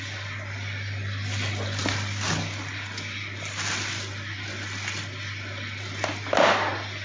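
Plastic wrapping rustling as the wrapped parts of a steam cleaner are handled, over a low steady hum, with one sharp knock near the end that is the loudest sound.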